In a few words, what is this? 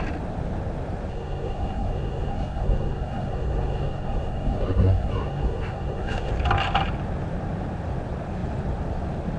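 metal detector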